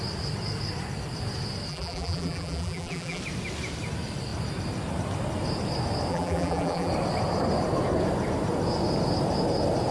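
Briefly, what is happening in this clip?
Steady high-pitched insect chorus, a buzzing trill that pulses in stretches, over a low background rumble.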